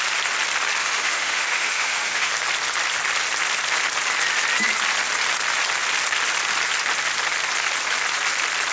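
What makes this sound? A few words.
crowd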